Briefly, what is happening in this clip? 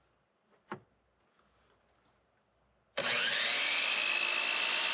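A few sharp knocks of wood being handled.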